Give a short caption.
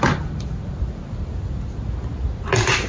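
Plastic Lego pieces clicking and knocking together as they are handled and fitted, a handful of separate sharp clicks.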